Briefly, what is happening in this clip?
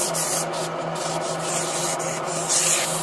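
Sandpaper rubbing against a spinning wooden stair baluster on a wood lathe, a steady hissing scrape with small flickers as the paper moves along the spindle, over the lathe's steady motor hum.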